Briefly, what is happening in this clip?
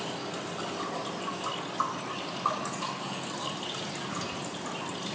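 Aquarium water trickling from the tank's pump and filter outlets: a steady watery hiss with small, irregular drips and splashes.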